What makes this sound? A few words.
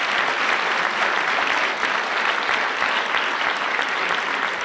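applause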